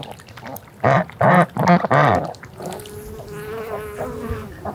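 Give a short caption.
White domestic ducks quacking.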